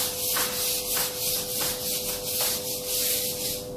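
A handheld whiteboard eraser rubbed back and forth across a whiteboard, wiping it clean in a quick run of hissing strokes, about two a second.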